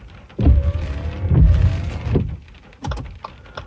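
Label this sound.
thunder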